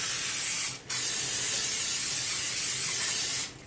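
Aerosol cooking spray hissing out of the can into a glass baking dish. The spray breaks off briefly about a second in, then runs again until it stops near the end.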